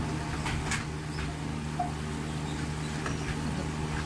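Pork sizzling on a tabletop grill over a steady low hum, with a few light clicks of tongs and chopsticks, the sharpest about a second in.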